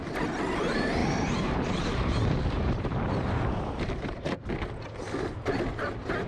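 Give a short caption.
Onboard sound of a Traxxas E-Revo 2.0 electric RC monster truck running fast over city pavement. The motor and gears whine, rising and falling in pitch as it speeds up and slows down, over tyre rumble and frequent rattling clicks.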